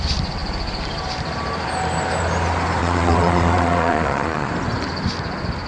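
Vehicle noise: a low rumble with a rushing noise that builds to a peak about two and a half to three and a half seconds in, then eases off, with a few faint whistling tones over it.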